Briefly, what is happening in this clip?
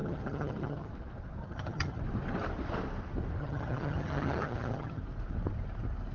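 Wind buffeting the microphone over the steady rush of water around a small open panga boat under way, with a few brief clicks now and then.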